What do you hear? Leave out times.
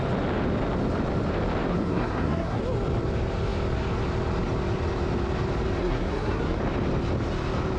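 Motorcycle engine running steadily while riding, with road and wind noise rushing on the microphone.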